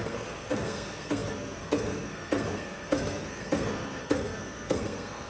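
CNC guillotine machine running in steady cycles: a sharp clunk of the cutting stroke about every 0.6 seconds over the constant hum of its drive.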